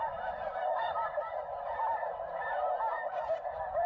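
A dense chorus of snow goose calls: many overlapping short, high honks with no break.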